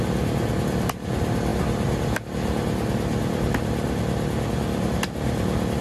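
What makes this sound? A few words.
axe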